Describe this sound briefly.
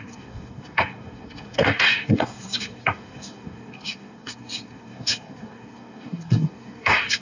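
Trading cards and packs being handled on a table: scattered taps, clicks and short scrapes.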